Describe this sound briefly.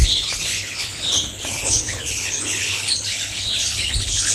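A colony of caged lovebirds chirping, with many short high calls overlapping.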